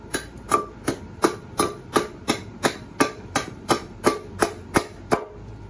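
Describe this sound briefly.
Husqvarna carpenter's axe chopping a pine spoon blank held on a log chopping block.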